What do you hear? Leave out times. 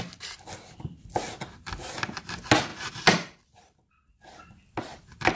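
Kitchen knife slicing through a raw white onion on a ceramic plate, each cut ending in a knock of the blade against the plate.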